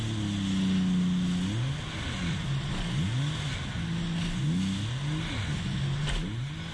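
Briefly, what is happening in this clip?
A 2018 Sea-Doo RXT-X 300 personal watercraft running under way: its supercharged three-cylinder Rotax engine, fitted with a Riva Racing free-flow exhaust, is loud and continuous.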